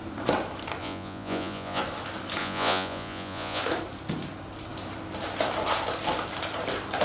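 Cardboard trading-card box being opened by hand and its stack of foil-wrapped card packs pulled out and set down: irregular rustling and crinkling with light knocks, loudest about two and a half seconds in.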